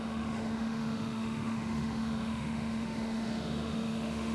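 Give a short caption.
John Deere 7920 tractor's six-cylinder diesel engine running steadily as the tractor drives.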